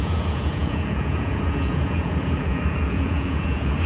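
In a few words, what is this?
train horn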